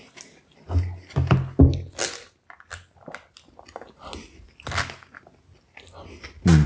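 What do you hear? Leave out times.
Close-up chewing and wet mouth sounds from eating a shawarma platter, in irregular clicks and smacks.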